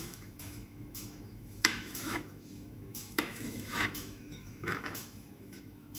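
Kitchen knife slicing through hard-boiled eggs and tapping a plastic cutting board: a few faint, sharp taps spaced roughly a second or more apart.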